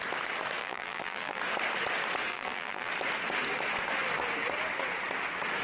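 Audience applauding: many hands clapping steadily in a dense, even stream of claps.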